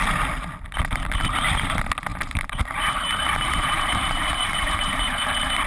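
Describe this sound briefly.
Traxxas E-Revo electric RC monster truck driving through snow: its motor running and its tyres churning and spraying snow. The sound breaks off briefly several times.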